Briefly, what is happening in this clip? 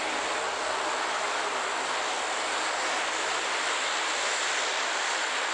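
Lockheed C-130 Hercules's four Allison T56 turboprop engines running as the aircraft rolls and taxis past.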